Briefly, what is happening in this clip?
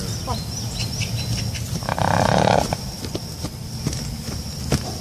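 A two-year-old Friesian–Appaloosa cross horse moving around a round pen, her hooves knocking on dry ground.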